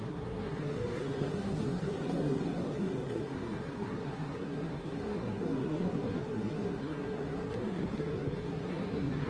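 Steady low rumble with a constant hum from the engines of the car ferry Mega Regina as it runs slowly on its approach into port.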